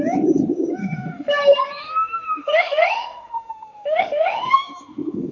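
Emergency-vehicle siren sounded in short goes, starting about one and a half seconds in: a rising wail that slowly falls away over a couple of seconds, then quick upward whoops.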